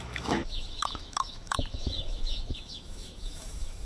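Birds calling: three short, sharp calls about a second in, then steady high-pitched twittering.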